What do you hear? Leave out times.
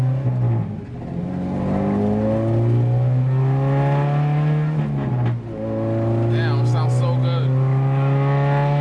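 Acura Integra's K20/K24 four-cylinder, heard from inside the cabin, run hard at full throttle through the gears.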